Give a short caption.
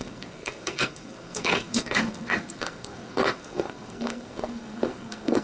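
Close-miked crunching and chewing of baked-clay crumbs coated in white khadi chalk paste.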